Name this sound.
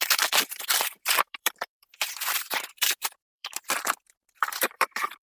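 plastic wrap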